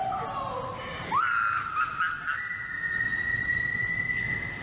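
A girl riding in a shopping cart lets out a long, steady, high-pitched scream that slides up at its start and steps higher midway, over the rumble of the cart's wheels rolling on concrete.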